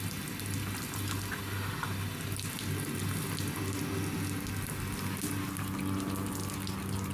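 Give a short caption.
Outdoor pool shower running, a steady spray of water hissing and pattering onto a person and the stone paving beneath.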